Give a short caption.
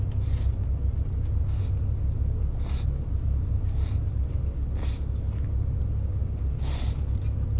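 Deep, steady rumble of a high-speed catamaran ferry's engines heard inside the passenger cabin.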